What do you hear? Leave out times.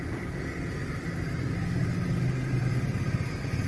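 A vehicle engine running close by.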